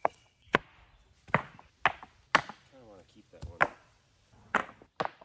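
Fieldstones dropped by hand into a dug trench, knocking against the rocks already lying in it: about ten sharp knocks at uneven intervals.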